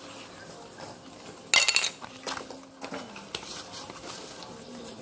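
A packet of crochet hair being opened by hand: its packaging crinkles and rattles, with small clicks and a sharp, loud rustle about two seconds in.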